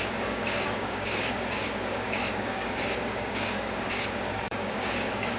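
Aerosol can of gray primer spraying in short, even bursts, about two a second, over a steady low hum.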